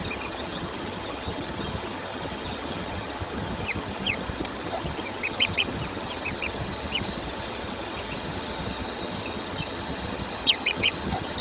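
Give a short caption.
Ducklings peeping in the nest: scattered short, high peeps coming in small flurries, over a steady hiss with a faint continuous whine.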